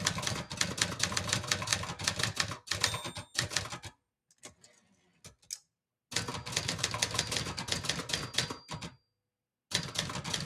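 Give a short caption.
Brother Charger 11 portable manual typewriter being typed on fast: runs of rapid clacking keystrokes, broken by short pauses.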